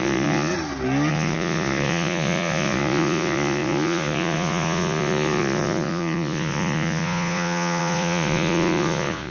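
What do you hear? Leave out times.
Polaris 488 two-stroke twin engine of a custom racing lawnmower, revving up and down over and over.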